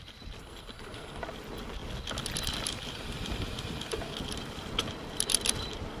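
Electric mountain bike rolling over wet tarmac, heard from the camera rigged to its mudguard: steady tyre and wind noise, with sharp rattling clicks from the shaking mount in clusters about midway and near the end.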